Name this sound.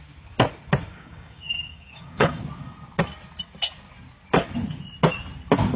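glass bottle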